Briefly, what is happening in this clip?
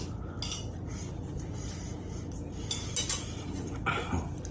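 Cutlery clinking against plates while people eat: a handful of short, sharp clinks scattered through.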